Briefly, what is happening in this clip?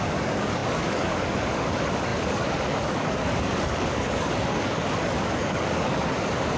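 The Ganges, a Himalayan mountain river, flowing fast over a shallow stony bed: a steady, even rush of water.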